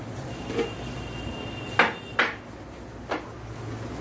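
Four sharp knocks and clicks of containers and utensils being handled on a stainless-steel ice cream counter, spread over the second half, over a steady low hum of the counter's cold-plate machine.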